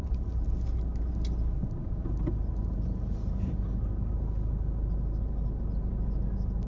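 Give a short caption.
Car driving, with steady low engine and road rumble.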